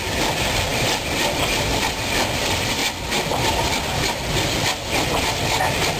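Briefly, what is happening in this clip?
Unrebuilt Bulleid West Country class Pacific 34007 Wadebridge working steam as it passes with a train of coaches.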